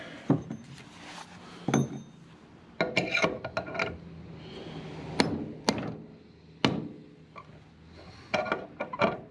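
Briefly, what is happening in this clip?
Hammer blows on a worn Jeep Cherokee XJ door hinge held in a bench vise, knocking its hinge pin out: irregular sharp metal strikes in clusters, with scraping and rattling between them.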